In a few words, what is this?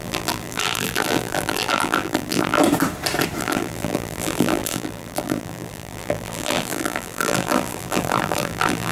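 measuring scoop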